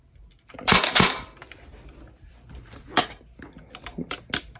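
SLR AK105 airsoft electric gun firing two semi-auto shots about a third of a second apart, each a sharp, loud crack. A few lighter clicks follow over the next few seconds.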